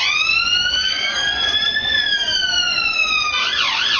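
Emergency vehicle siren sounding one long wail that rises for about two seconds and slowly falls, then switches to a fast warble near the end.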